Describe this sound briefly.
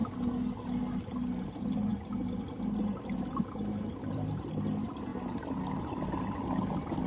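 Water pouring steadily from a pipe inlet into a partly filled plastic tank, splashing into the standing water.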